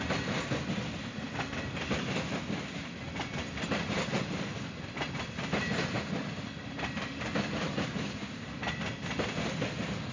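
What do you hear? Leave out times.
Railroad tank cars of a freight oil train rolling past, their steel wheels clacking and rattling over the rails in a continuous run of clicks.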